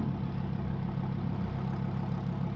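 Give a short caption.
Lamborghini Huracán STO's naturally aspirated V10 idling steadily close by.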